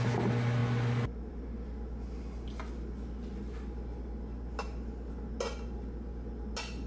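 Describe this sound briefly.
Ground meat sizzling in a frying pan as it is stirred with a fork, over a steady low appliance hum.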